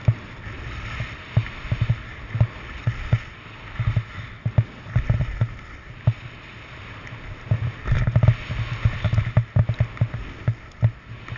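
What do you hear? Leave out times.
Skis hissing and scraping over snow while skiing down a forest trail, heard through a body-worn action camera, with frequent low thumps and knocks as the skis ride over bumps.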